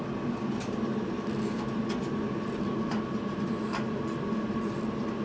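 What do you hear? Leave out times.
A steady, loud mechanical drone with a low hum and a thin higher tone, over which small clicks and taps of a screwdriver on the sheet-metal fixture come and go.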